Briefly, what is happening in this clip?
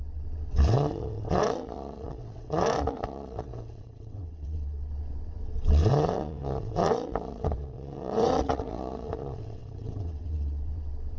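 Mercedes W210 E430's V8, fitted with Porsche 928 headers, an X-pipe, an Eisenmann cat-back exhaust and Kleemann camshafts, revved from idle in about ten quick throttle blips heard at the tailpipes.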